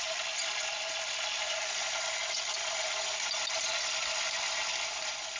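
Masala paste of ginger-garlic, chili paste and ground spices, loosened with a splash of water, bubbling and sizzling in a non-stick kadai while it is braised down. The sound is a soft, steady crackle with a few sharper pops near the middle, and it cuts off suddenly just before the end.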